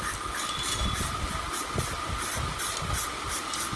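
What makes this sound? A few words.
spray paint can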